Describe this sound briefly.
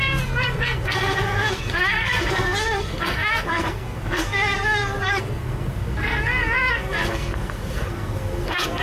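Domestic cat calling in a long run of short, warbling meows with a quivering pitch.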